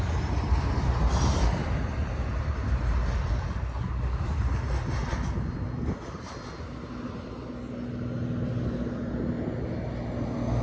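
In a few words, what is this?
freight train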